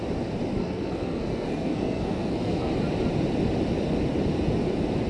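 Steady rushing of sea surf breaking on a rocky reef shore, mixed with wind.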